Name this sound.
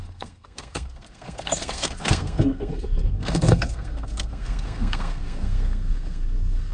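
car engine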